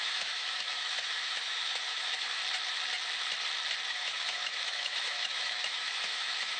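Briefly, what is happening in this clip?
Electric drill turning a homemade boring bar whose cutter is taking a heavy cut from the inside wall of an aluminium Minarelli 1E40QMB-type crankcase, opening it up to clear a stroker crank.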